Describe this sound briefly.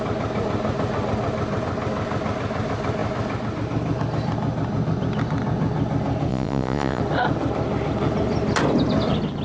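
An engine idling steadily with an even, rapid beat.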